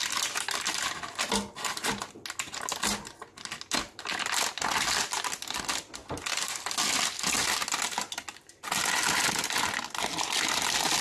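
Parchment paper crinkling and rustling in irregular spurts as it is peeled back off a baking pan of freshly baked crispy chicken skin, loudest for a couple of seconds near the end. Light clicks of metal tongs come in between.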